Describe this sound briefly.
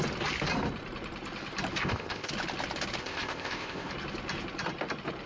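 A small boat's engine idling with a rapid, steady patter.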